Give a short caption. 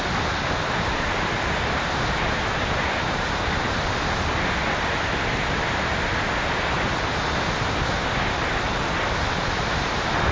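Steady rush of wind streaming past a camera mounted on the tail of a Sonex Xenos electric airplane in cruising flight, with a few slight swells and no distinct motor or propeller tone.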